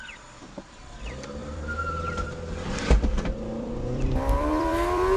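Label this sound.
car crash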